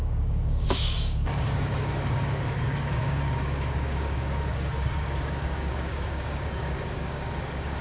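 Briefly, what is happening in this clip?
Peterbilt 379's diesel engine running with a deep, steady rumble, heard from inside the cab as the truck rolls slowly.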